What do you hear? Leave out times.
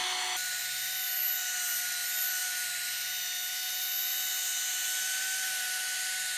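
Power drill spinning a foam polishing pad with rubbing compound against a plastic headlight lens, the final polishing step of a headlight restoration.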